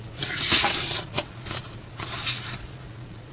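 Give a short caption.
Pages of a thick photo book being turned and flicked through by hand: soft paper rustles and swishes in several short bursts, over a faint steady low hum.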